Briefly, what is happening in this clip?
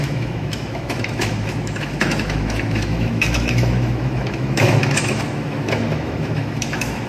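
Irregular clicks and taps of a screwdriver and plastic relay parts as a faulty thermal overload relay is unfastened from the contactors in a motor-control panel.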